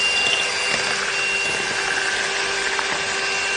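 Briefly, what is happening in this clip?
Electric hand mixer running steadily, its twin beaters whisking cake batter of butter, sugar and eggs in a bowl.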